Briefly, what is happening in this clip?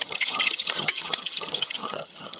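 Hot oil sizzling and crackling in a wok where pieces of snakehead fish are being deep-fried.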